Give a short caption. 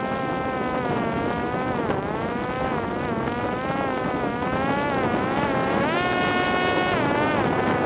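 Parrot Disco flying-wing drone's electric motor and pusher propeller whining.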